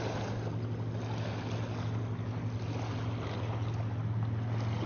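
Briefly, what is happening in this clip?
Choppy lake water lapping against the rocky shore, with wind on the microphone and a steady low hum underneath.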